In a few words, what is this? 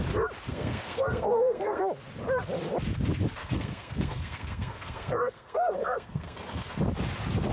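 dog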